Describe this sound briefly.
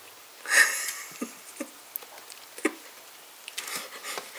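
A kitten clambering about in a plastic basket carrier, with a few sharp knocks as it scrabbles at the plastic.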